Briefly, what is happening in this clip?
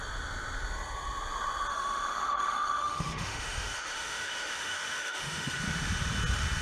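Drill spinning a die grinder bit to grind out a brake-cable clamp so a thicker cable housing will fit.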